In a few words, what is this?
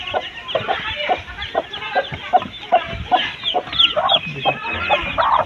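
chickens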